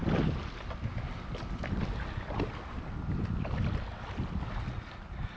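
Wind rumbling on the microphone, with water splashing and lapping against the nose of a stand-up paddleboard.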